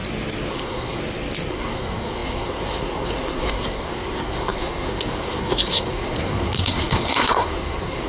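Scattered light clicks and crackles of a clear plastic takeout container being handled, with a short run of louder crackling about six and a half to seven and a half seconds in.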